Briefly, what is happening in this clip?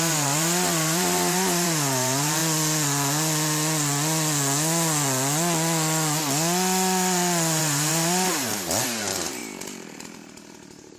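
Dolmar 7900 two-stroke chainsaw cutting at full throttle into the trunk of a large, very hard beech, its engine pitch wavering as the chain bites.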